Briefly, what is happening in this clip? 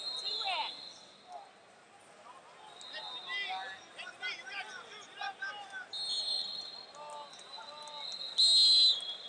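Busy wrestling-arena sound.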